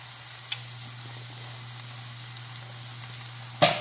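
Grated Jerusalem artichoke fritters (deruny) frying in shallow oil in a pan: a steady sizzle with a few small pops, the loudest a little before the end, over a low steady hum.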